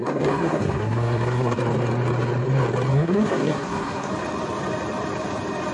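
Jennifer Room countertop blender starting up and blending frozen blueberries with yogurt and milk: a loud motor whir with rough chopping noise, its low hum rising sharply in pitch about three seconds in as the motor speeds up, then running steady.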